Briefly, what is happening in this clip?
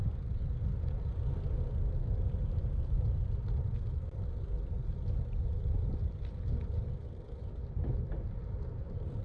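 Steady wind rumble on a bike-mounted GoPro's microphone over the rolling noise of a Surly Cross Check's tyres on pavement, with a few small knocks from bumps in the road.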